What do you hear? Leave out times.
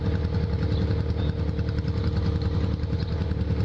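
Yamaha XJ6's inline-four engine idling steadily through a de-baffled exhaust.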